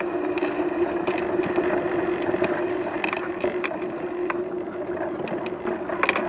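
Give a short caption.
A bike in motion: a steady hum under scattered clicks and rattles.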